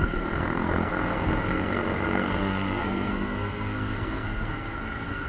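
Motorcycle engine idling steadily at a standstill: the single-cylinder engine of a 2008 Honda CBX 250 Twister.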